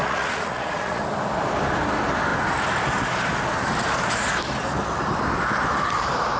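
Interstate highway traffic passing: a steady rush of tyre and engine noise from cars and a large truck, swelling gently as vehicles go by.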